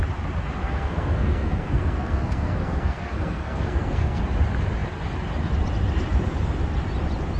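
Steady low rumble of a vertical-lift bridge's span being lowered on its machinery, with wind buffeting the microphone.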